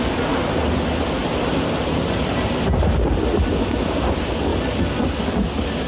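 Rain and thunder on the soundtrack: a steady rain hiss under low rumbling, with a louder crack and roll of thunder about two and a half seconds in.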